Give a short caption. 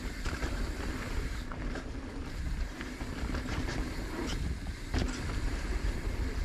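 Mountain bike riding down a dirt trail: wind buffets the camera microphone over the steady noise of tyres on dirt. Frequent short rattles and knocks come from the bike over bumps.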